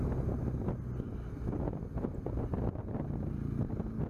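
BMW R1200GS boxer-twin engine running steadily on the move, with wind rushing over the microphone.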